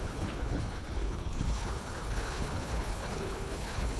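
Ocean surf washing onto a sandy beach, a steady rush of water with low wind rumble buffeting the phone's microphone.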